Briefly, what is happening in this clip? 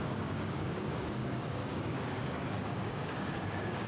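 Steady, loud rumbling noise with no distinct events or breaks.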